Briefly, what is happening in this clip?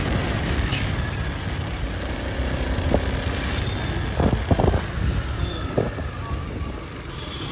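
Motorcycle running on the move, with wind buffeting the microphone.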